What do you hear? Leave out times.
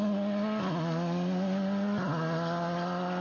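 Volkswagen Polo rally car's engine under hard acceleration.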